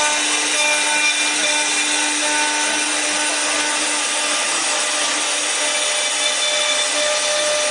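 Air-cooled engraving spindle of a CNC wood lathe routing a spiral twist into a turning wood blank: a loud, steady cutting noise of the cutter chewing wood, with humming tones that shift pitch about halfway through.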